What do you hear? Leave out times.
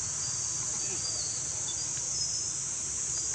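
Steady high-pitched drone of insects, such as cicadas or crickets, in chorus. A low rumble runs underneath it.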